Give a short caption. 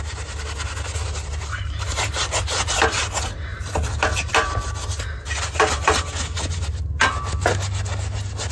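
A soft detailing brush scrubbing foamy condenser cleaner over the sheet-metal base pan and coil fins of an air conditioner's outdoor unit, a steady scratchy rubbing.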